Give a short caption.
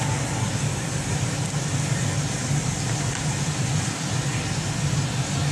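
Steady machine hum with a constant hiss over it, unchanging throughout.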